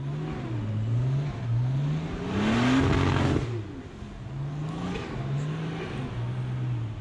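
A four-wheel-drive's engine revving hard and easing off over and over, its pitch climbing and dropping repeatedly, loudest about two and a half seconds in.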